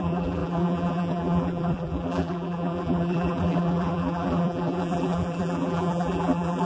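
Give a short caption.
NJ Transit push-pull train of bilevel coaches rolling into the station and slowing almost to a stop, with a steady rumble of wheels on the rails.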